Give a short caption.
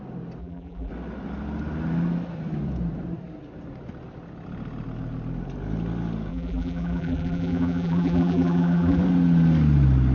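Off-road vehicle's engine working hard up a muddy dirt track, its revs rising and falling again and again.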